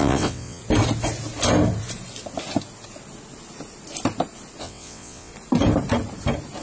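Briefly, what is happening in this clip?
Wooden honeycomb frames knocking and clattering against the metal as they are slotted into a stainless-steel manual honey extractor.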